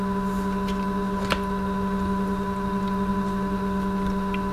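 A steady background hum, with one faint click about one and a half seconds in and a few fainter ticks.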